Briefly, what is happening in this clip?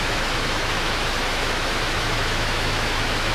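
Heavy tropical downpour: rain falling hard in a dense, steady hiss.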